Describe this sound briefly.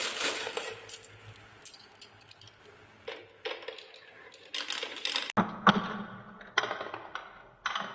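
Glass marbles rolling down a HABA wooden spiral track and along wavy wooden chutes, rumbling on the wood and clicking against it and against each other.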